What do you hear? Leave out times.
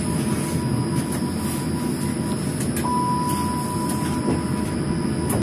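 Tram heard from the driver's cab.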